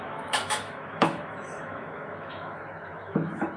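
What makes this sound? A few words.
cookware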